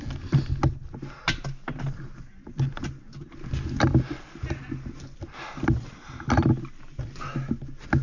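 Honda CR500's single-cylinder two-stroke engine running at low revs, with a steady low hum and repeated sharp knocks as the bike is worked slowly through a rocky rut.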